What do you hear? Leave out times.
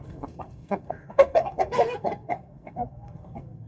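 Aseel chickens clucking.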